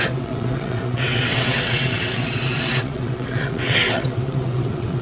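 A person breathing close to the microphone: three airy breaths or sniffs, the middle one long, over a steady low hum.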